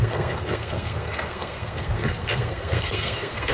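Topwater popper lure splashing as it is worked across the sea surface, a few sharp splashes near the end, over a steady low rumble of wind and boat noise.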